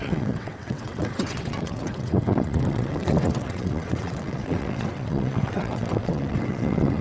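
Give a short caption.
Mountain bike rattling and clattering down a rough dirt trail, its tyres rolling over dirt, roots and loose stones, with wind buffeting the camera microphone.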